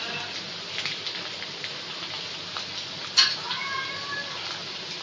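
Chicken balls deep-frying on a low flame in a wok of oil, a steady sizzle. A sharp click about three and a half seconds in is followed by a brief wavering tone.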